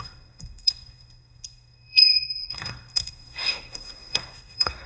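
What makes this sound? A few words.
spot welder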